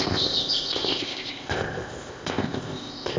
Taujėnai, Lithuania, echo steps
I have found some strange spot with short echo in Taujenai manor...